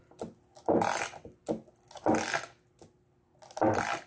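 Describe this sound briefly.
Wrench strokes tightening nuts on threaded clamping rods through a wood glue-up.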